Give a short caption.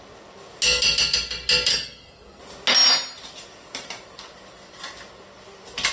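A metal spoon clinking and scraping against a heavy red enamelled pot while stirring soup. The clicks are scattered, some of them ringing.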